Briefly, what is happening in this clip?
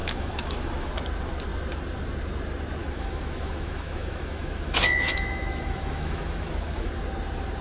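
A steady low rumble of background noise.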